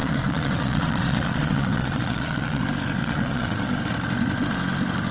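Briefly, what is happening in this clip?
Yamaha 25hp two-stroke, two-cylinder Enduro outboard running steadily in a test barrel of water.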